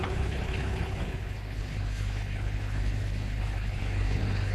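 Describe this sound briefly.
Heavy diesel engine of a dump truck running steadily.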